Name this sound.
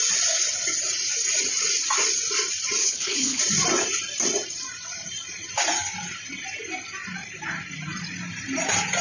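frying food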